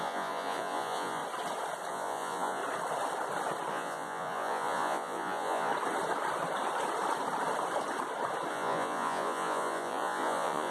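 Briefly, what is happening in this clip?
Rocky mountain stream rushing over boulders and small cascades.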